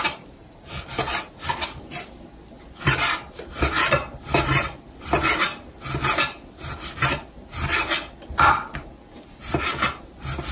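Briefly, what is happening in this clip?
Chef's knife slicing raw beef on an end-grain wooden cutting board.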